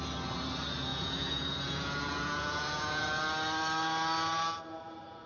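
Running noise of a moving vehicle: a steady rush and rumble with a whine that slowly rises in pitch, cut off sharply about four and a half seconds in.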